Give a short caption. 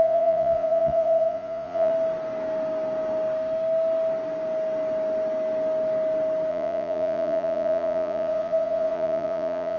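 Vacuum cleaner running with a steady high whine as its hose nozzle is drawn through a cat's fur.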